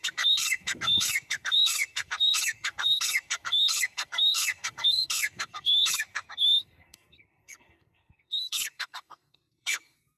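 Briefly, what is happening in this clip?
Gray francolin calling.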